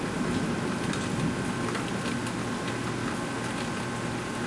rain and thunder from outdoor break area
Rain and thunder recorded at an outdoor break area outside a workplace
thunder, patio, ambience, work, outdoor, field-recording, weather, rain, nature